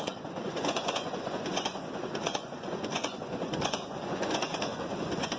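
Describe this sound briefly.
Freight train of double-stack well cars rolling past at speed: a steady rumble and rattle of steel wheels on rail.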